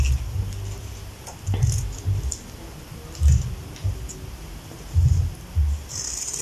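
Scissors cutting cotton wax-print fabric: faint snips and clicks of the blades with soft dull knocks, every second or two.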